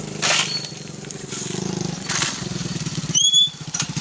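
A spade scraping and scooping into gravelly soil twice, about half a second in and again past two seconds, over a small motorcycle engine idling with an even pulse. Near the end there is a brief high chirp.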